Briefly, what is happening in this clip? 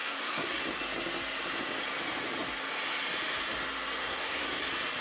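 Electric kitchen mixer running steadily with a whirring motor, whipping milk into a no-bake dessert mix.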